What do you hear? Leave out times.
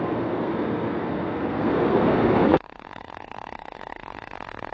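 Light aircraft's Rotax engine and propeller in cruise flight, heard from outside the cabin as a steady engine and wind noise that swells briefly.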